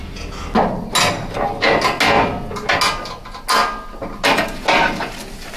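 Steel dump trailer clanking: a run of sharp metal bangs and scrapes, about eight over four seconds, starting about half a second in, some ringing briefly.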